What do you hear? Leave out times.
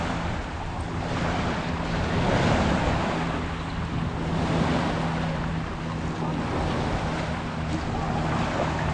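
Small waves washing up and breaking on a pebble beach.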